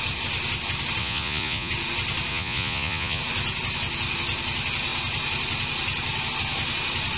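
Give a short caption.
Band saw mill running steadily, its blade cutting through a thick timber slab, a constant low machine drone with a hiss over it.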